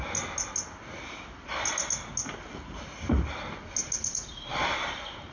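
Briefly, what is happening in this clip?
Rhythmic one-arm kettlebell jerks with a 24 kg kettlebell.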